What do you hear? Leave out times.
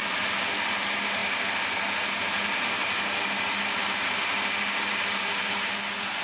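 Milling machine spindle running steadily while a drill cuts into a brass casting, the motor's hum and the cutting mixed into one even machine sound.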